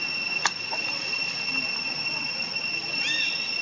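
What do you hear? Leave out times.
Steady high-pitched insect drone, two unbroken tones.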